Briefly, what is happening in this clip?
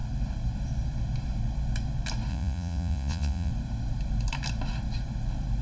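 Sparse, irregular clicks from computer mouse and keyboard use, some single and some in quick pairs, over a steady low background hum.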